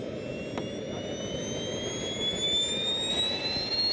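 Model jet turbines (JetsMunt 166) running on the ground, a rising whine over a steady rush as they spool up. A single brief click about a second in.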